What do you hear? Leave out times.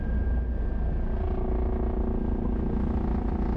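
Twin-turbine BO105 helicopter in flight, heard from inside the doors-off cabin: a steady rotor and turbine din under heavy wind buffeting on the microphone.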